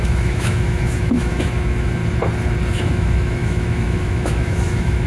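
Steady low hum of machine-shop background with a faint steady tone, and a few light knocks and clicks from handling the robot arm and its teach pendant. The sharpest knock comes about a second in, with a softer one a second later.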